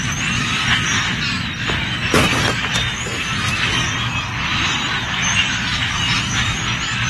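A flock of red-winged blackbirds calling, a continuous chatter of many overlapping chirps and short whistled notes making a lot of noise.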